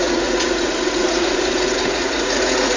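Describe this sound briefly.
Off-road vehicle's engine idling steadily under an even hiss.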